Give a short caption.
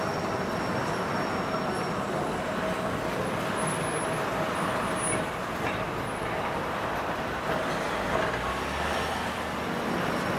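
Steady traffic noise of vehicles running past.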